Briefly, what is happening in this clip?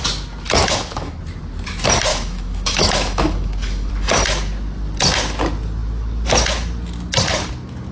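Redcat Monte Carlo RC lowrider hopping on a hard wood-look floor.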